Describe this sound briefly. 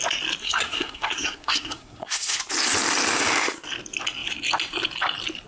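Close-miked eating.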